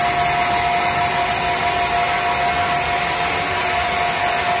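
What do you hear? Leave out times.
Multi-blade sawmill saw running steadily as it saws lengthwise through a large squared timber: a continuous machine whine over dense cutting noise, even throughout.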